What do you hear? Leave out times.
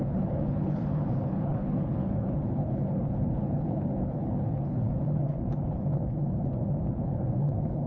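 Steady low rush of wind on the microphone of a moving bicycle.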